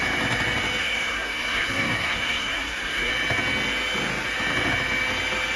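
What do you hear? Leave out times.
Electric hand mixer running, its beaters churning brownie batter in a bowl. It starts abruptly.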